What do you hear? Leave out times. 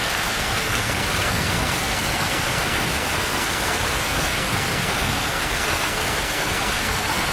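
Heavy rain falling steadily and densely, with low rumbles of thunder.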